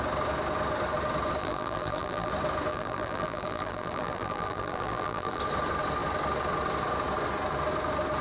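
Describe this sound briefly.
An engine idling steadily.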